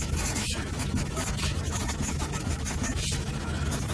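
Wooden pencil writing on lined notebook paper: faint, uneven scratching of the pencil strokes.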